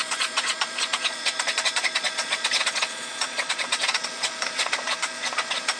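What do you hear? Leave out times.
Block plane shaving the edge of a walnut board in quick, closely spaced strokes, truing the edge for a seamless glue joint.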